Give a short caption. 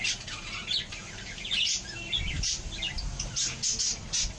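Birds chirping in quick, high, short bursts, bunched into clusters, over a low steady background hum.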